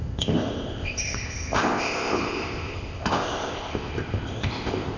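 Badminton rally: rackets strike the shuttlecock in sharp cracks about one and a half seconds apart, each ringing on in the hall, with short high squeaks of court shoes between the hits.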